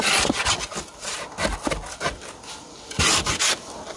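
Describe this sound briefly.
Packed snow being scraped and swept off a wooden beam in repeated rubbing strokes.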